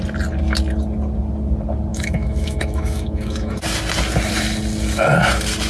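A person chewing the last bite of a fast-food burger, with small wet mouth clicks over a faint steady low hum. About five seconds in there is one short, louder vocal sound from the throat.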